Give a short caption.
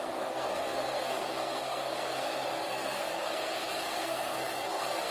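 Bombardier Dash 8 Q400's twin turboprop engines running as it taxis close past: a steady propeller drone with a thin high turbine whine.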